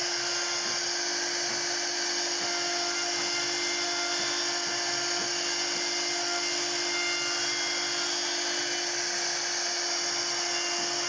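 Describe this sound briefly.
CNC wood router's HSD spindle running with a steady whine while its bit mills a profile groove along a solid wood panel, over a constant hiss of cutting.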